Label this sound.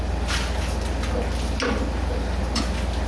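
lathe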